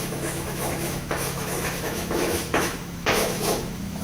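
Chalk writing on a chalkboard: faint scratching strokes with a few sharper taps, the loudest about three seconds in.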